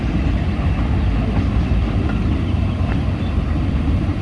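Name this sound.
train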